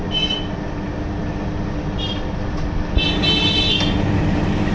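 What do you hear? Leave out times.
Steady mechanical hum of a running electric ice cream machine, with a constant low drone and a steady tone.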